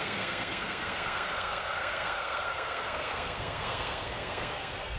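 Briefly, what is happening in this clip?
Freight train passing.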